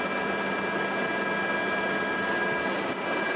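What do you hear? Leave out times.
UH-60 Black Hawk helicopter running steadily.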